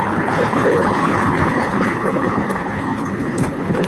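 Steady rolling rumble of a dog-drawn rig's wheels on pavement, mixed with wind on the microphone as the husky team pulls it along, with a few faint ticks.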